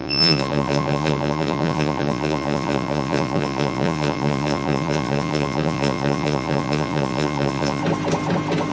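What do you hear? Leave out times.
Laser engraver raster-engraving a can held in a stepper-driven rotary attachment: the laser head's stepper motors drive it rapidly back and forth in a fast, even, printer-like ticking rhythm over a steady hum.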